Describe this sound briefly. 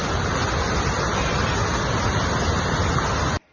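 Loud, steady rush of fast-flowing floodwater.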